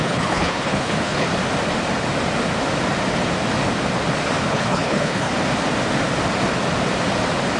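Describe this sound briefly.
Whitewater of a mountain stream rushing over and around boulders, a steady, unbroken rush of water.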